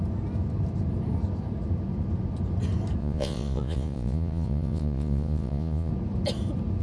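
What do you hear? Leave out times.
Steady cabin noise of an Airbus A320 airliner on final approach: engines and rushing air.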